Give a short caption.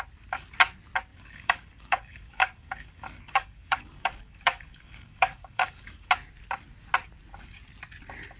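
Water buffalo chewing a mouthful of wet water plants.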